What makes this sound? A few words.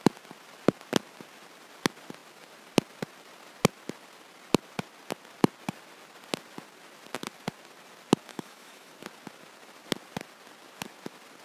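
recording clicks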